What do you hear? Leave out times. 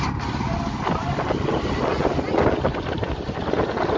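Diesel engines of a wooden river trawler and a passenger launch running steadily side by side, with people's voices calling over them.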